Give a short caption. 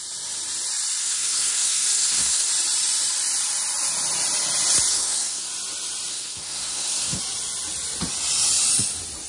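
Miniature steam locomotive 'Spitfire' moving off with its cylinder drain cocks open.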